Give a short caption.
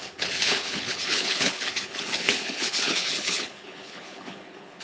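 Packaging wrap rustling and crinkling as it is pulled off the camcorder's top handle.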